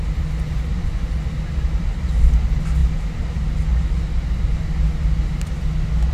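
Airbus A320 cabin noise while taxiing: a steady low rumble from the engines and rolling undercarriage, with a brief louder thump about two seconds in.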